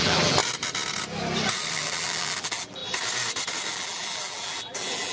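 Mr. Butler home soda maker carbonating a bottle of water: a loud hiss of gas as the top is pressed down, starting under half a second in and coming in pulses with short breaks.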